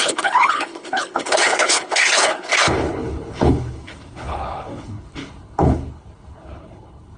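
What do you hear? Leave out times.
Things being handled and shifted about in a workshop.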